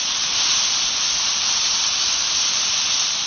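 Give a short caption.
A steady high hiss throughout.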